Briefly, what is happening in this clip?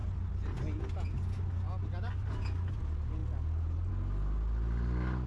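Jeepney's engine and road noise heard from inside the open passenger cabin, a loud steady low rumble while under way.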